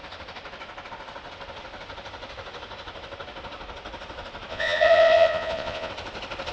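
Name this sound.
steam train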